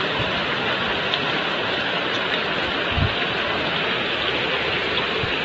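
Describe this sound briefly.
Heavy rain falling steadily onto a flooded mud yard and its standing water, a constant hiss of drops.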